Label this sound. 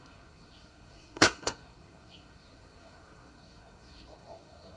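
power cord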